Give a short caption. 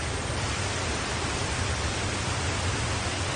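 Wide waterfall cascading over a ledge into a river: a steady, even rush of falling water with a deep rumble underneath.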